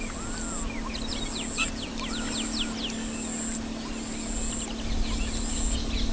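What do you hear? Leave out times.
Wild birds calling over a low rumble and a steady low hum.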